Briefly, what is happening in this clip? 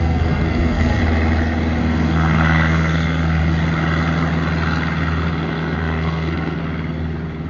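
Light single-engine floatplane at full power on its takeoff run, its propeller and engine running with a steady drone.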